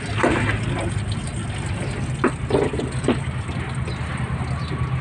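Several sharp metallic clinks and knocks of tools on the radiator and its fittings as it is being unbolted, over a steady low hum.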